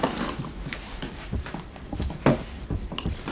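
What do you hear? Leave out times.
Small taps, clicks and rustles of objects being handled on a wooden dresser top.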